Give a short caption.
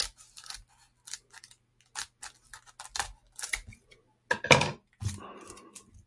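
Cellophane wrapper of a 1989 Fleer baseball card cello pack crinkling and tearing as it is opened by hand, in several bursts with short pauses between. Stiff cardboard cards click and slide against each other as they are thumbed through.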